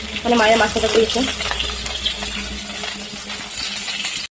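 Hot oil sizzling in a steel kadai on a gas stove, a steady hiss. A voice is heard briefly about a second in, and the sound cuts off suddenly near the end.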